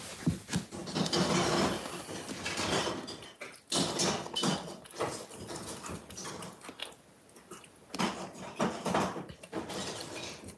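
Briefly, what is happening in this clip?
Cat licking a creamy lickable treat from a squeeze pouch held to its mouth: irregular wet licks and mouth sounds in short spells.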